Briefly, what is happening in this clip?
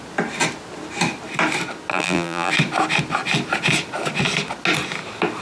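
Hand scrapers drawn across a wooden clock case, scraping an old water-damaged finish down to bare wood.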